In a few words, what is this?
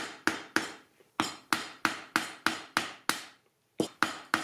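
hammer and chisel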